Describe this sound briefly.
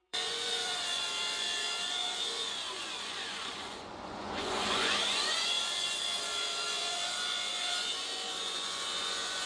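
Track saw ripping a wainscoting board lengthwise.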